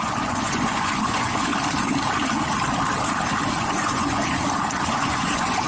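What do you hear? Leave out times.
Stream water rushing and trickling over rocks: a steady, unbroken wash of splashing noise.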